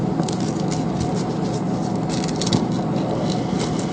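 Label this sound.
masking tape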